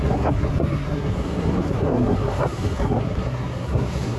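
Wind buffeting the microphone in uneven gusts on an open boat on choppy water, over a steady low hum from a boat's outboard motor and the wash of waves.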